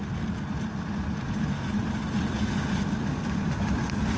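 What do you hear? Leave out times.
Steady engine and road noise from a moving vehicle, heard from inside its cabin.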